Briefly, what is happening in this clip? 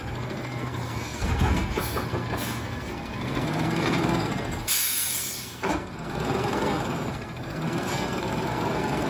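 Autocar ACX garbage truck with a Heil Freedom front-loader body maneuvering at low speed, its engine running steadily.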